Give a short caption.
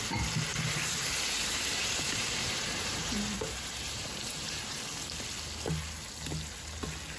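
Hot chili oil sizzling in a steel bowl of chili flakes, sesame seeds and garlic as it is stirred with a metal spoon. The sizzle slowly dies down, with a few clinks of the spoon against the bowl.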